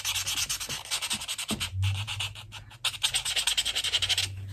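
Felt-tip permanent marker scribbling quickly back and forth on a paper plate to fill in a patch of colour: a fast, even run of scratchy strokes, with a couple of short pauses.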